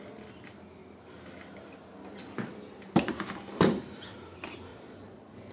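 Steel scriber scratching layout lines on a metal block coated in blue layout fluid, then three sharp metallic clacks as steel measuring tools are handled and set down, the loudest about two and a half seconds in.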